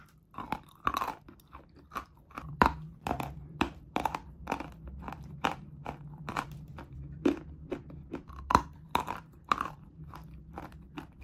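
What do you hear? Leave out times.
Lump of chalk being bitten and chewed close to the microphone: a quick, irregular run of sharp, dry crunches.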